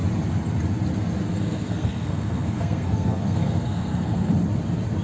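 Auto-rickshaw engine running steadily with a low rumble, heard from inside the open passenger cabin as it rides through street traffic.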